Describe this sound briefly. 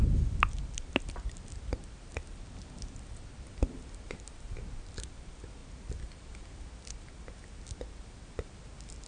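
Brush dabbing thick, wet chocolate face mask close to the microphone: scattered sticky clicks.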